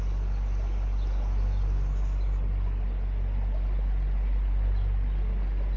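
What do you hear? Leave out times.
Steady low hum of a tourist boat's motor running.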